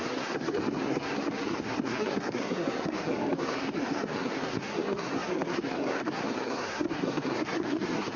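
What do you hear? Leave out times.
Fireworks cake (multi-shot battery) firing: a dense, continuous crackle of many small rapid bangs from crackling stars.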